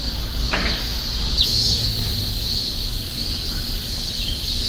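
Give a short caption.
Outdoor ambience: a steady high-pitched hum over a low background noise, with a few short, high bird chirps scattered through.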